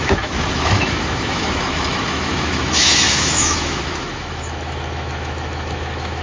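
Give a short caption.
Autocar ACX garbage truck with its Heil automated side-loader arm working, with knocks and clunks as the cart is handled.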